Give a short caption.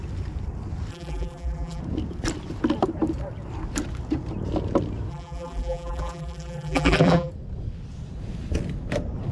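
Knocks and scrapes of a landed sheepshead and fishing gear being handled in a plastic kayak.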